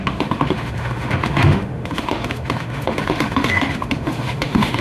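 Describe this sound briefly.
Metal fork stirring a creamy mixture in a bowl, its tines clinking and scraping against the bowl in rapid, irregular clicks.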